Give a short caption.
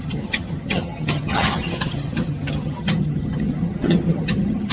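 Kitchen clatter at a noodle stall: a wire noodle strainer, long cooking chopsticks and bowls knocking and tapping in quick irregular clicks.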